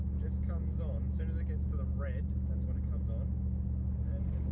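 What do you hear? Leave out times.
Steady engine and road drone of a 4WD cruising on the highway, heard from inside the cabin.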